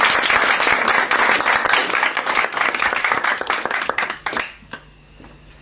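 An audience applauding, a dense patter of many hands clapping that dies away about four and a half seconds in, leaving quiet room tone.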